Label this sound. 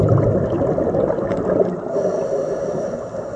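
scuba bubbles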